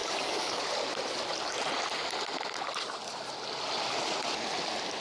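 Small waves washing and lapping over shoreline rocks, a steady rush of water. A quick run of sharp clicks sounds near the middle.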